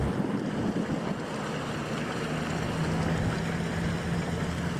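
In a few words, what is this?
rushing noise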